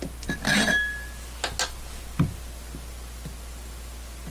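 Metal parts of a Dumore drill press motor clinking as it is handled and taken apart. A clink with a short ringing note comes about half a second in, then a few light clicks and taps.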